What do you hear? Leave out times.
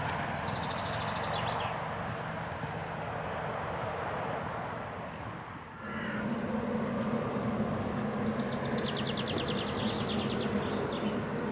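Birds calling and chirping over a steady rushing background noise.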